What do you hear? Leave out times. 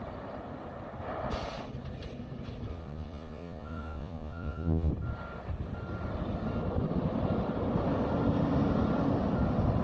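2017 Freightliner Cascadia semi tractor's diesel engine running as the truck backs up.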